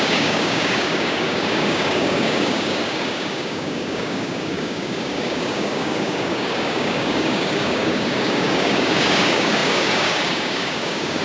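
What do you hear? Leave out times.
Ocean surf breaking and foamy swash washing up the sand at the water's edge.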